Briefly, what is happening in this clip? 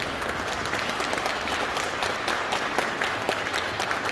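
Audience applauding.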